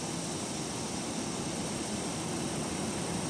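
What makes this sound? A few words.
rushing water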